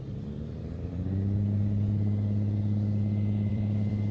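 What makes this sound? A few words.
fire truck engine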